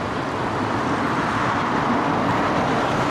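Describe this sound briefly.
Road traffic.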